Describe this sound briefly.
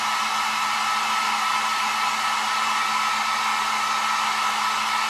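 Handheld heat gun running on its low setting: a steady blowing whir with a constant high whine.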